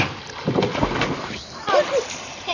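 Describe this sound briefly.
Water splashing in a swimming pool.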